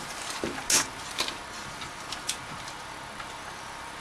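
Bug zapper's plastic housing coming apart off its plastic clips: one sharp snap about half a second in, then a few faint clicks of plastic parts.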